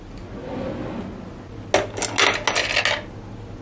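A quick clatter of small, hard clinks and clicks, such as kitchenware or utensils being handled. It begins about two seconds in and lasts about a second.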